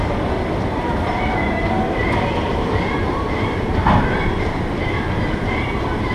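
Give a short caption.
Steady low rumble of background noise in an enclosed racquetball court.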